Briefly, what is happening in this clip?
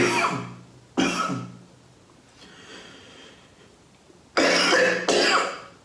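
A man coughing in two bouts.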